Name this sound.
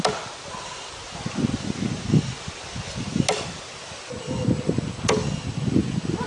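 tomahawk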